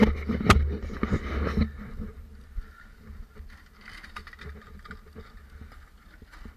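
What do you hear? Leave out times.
Wind buffeting the microphone in gusts, with knocks and rustling as the camera is handled and moved about.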